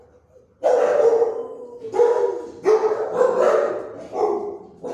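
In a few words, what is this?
dog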